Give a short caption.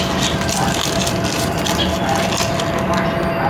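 Soft crackling and rustling clicks of lemongrass stalks being pushed into the mouth of a whole raw fish by hand, with some wet squishing, over a faint steady tone.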